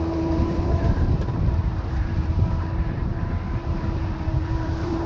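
Twin Honda outboard motors running steadily at trolling speed: a low engine rumble with a steady hum, over the rush of water in the boat's wake.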